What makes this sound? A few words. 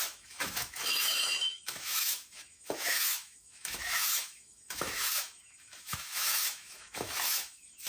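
swishing strokes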